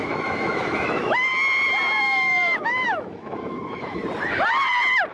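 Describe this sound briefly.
Roller-coaster riders screaming on a mine-train coaster.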